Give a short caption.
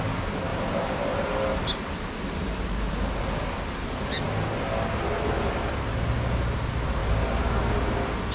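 Short, high bird chips now and then, over the low rumble of passing traffic.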